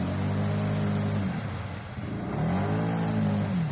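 Arctic Cat MudPro 700 LTD ATV's single-cylinder engine revved hard twice while bogged in deep mud: one held surge, then a rise and fall near the end. The spinning tyres throw up a spray of mud underneath.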